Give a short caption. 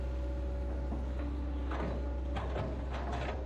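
Hitachi Zaxis 110 excavator's diesel engine running steadily with a low hum.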